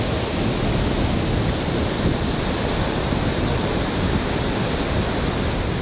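Surf breaking on a sandy beach, with wind buffeting the microphone in gusts.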